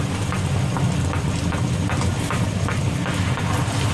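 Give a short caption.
Hot oil sizzling steadily around a dough katori shell deep-frying over a steel bowl on low heat.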